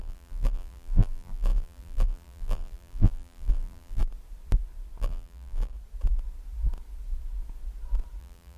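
Footfalls of the runner wearing the camera on a dirt trail, heavy low thuds about two a second jolting the body-mounted camera, over a steady low rumble. The steps soften near the end.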